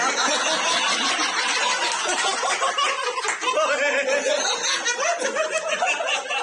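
A group of men laughing and chuckling together, several voices overlapping without a break.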